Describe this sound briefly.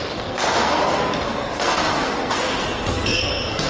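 Badminton rally.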